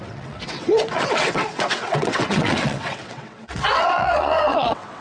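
A scuffle: cries and grunts over a rapid run of knocks and blows, then a loud, high, wavering scream for about a second near the end.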